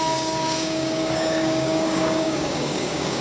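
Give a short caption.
CNC milling machine spindle running with a steady whine while an end mill cuts the metal part.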